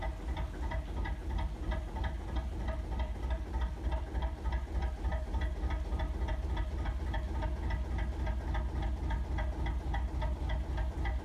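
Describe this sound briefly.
Lister JP2 two-cylinder diesel engine of a narrowboat running steadily at a slow tickover, its firing beats evenly spaced.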